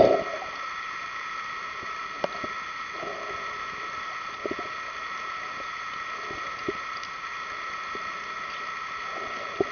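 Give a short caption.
Underwater sound: a steady hum of several held tones throughout, broken by a few short gurgling bursts.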